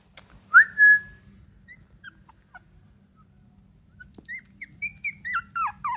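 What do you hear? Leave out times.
Two-week-old Chihuahua puppies squeaking.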